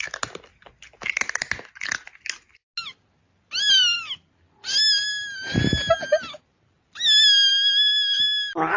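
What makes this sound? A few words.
cat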